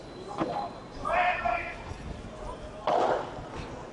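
Padel rally: sharp hits of the ball, a lighter one about half a second in and a louder one about three seconds in, with a brief voice in between.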